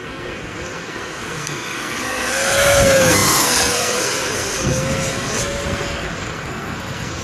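Radio-controlled F-104 Starfighter model jet making a low pass. Its whine grows louder to a peak about three seconds in, drops in pitch as it goes by, then fades as the jet climbs away.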